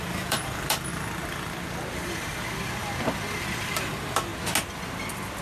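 Hammer knocking small nails through a rubber strip into the rim of a cut tyre: three quick strikes at the start and three more about four seconds in, over a steady low hum of traffic.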